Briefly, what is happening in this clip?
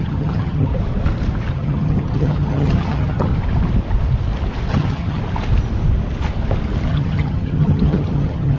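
Wind rushing over the microphone.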